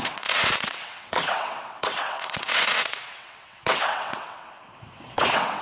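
Aerial fireworks bursting: about four sharp bangs a second or so apart, each followed by fading crackling.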